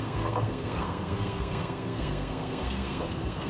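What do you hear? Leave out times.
Sliced onion, cabbage, carrot and capsicum sizzling in a little oil in a non-stick kadhai while a silicone spatula stirs them, with light scrapes and taps of the spatula against the pan over a steady low hum.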